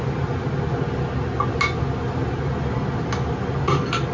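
Metal clicks and clinks as the lid of a shaving powder tin is pried at: about five short sharp clicks, the two loudest about two and four seconds in, one with a brief ring.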